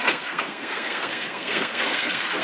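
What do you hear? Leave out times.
Train running at speed, heard through an open carriage window: a steady rush of wheel-on-rail noise with rapid clicking and clattering of the wheels over the track, swelling louder a few times.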